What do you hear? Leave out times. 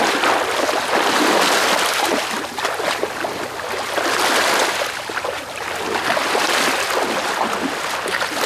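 Small sea waves washing onto a sandy beach.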